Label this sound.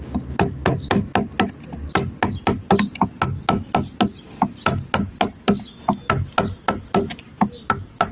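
gouge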